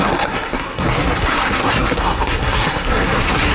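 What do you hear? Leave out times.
Mountain bike riding down a rough trail: tyres on dirt and rock and the bike rattling and knocking over the bumps, with wind buffeting the microphone.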